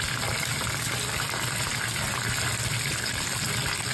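Chicken gizzards coated in potato starch deep-frying in a pan of oil at about 160 °C, the first fry of a twice-fried karaage: a steady sizzle with dense crackling throughout. A low steady hum runs underneath.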